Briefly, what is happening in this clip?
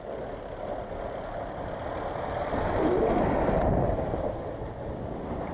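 An off-road SUV's engine revving as it circles and slides on wet sand and mud, its tyres churning.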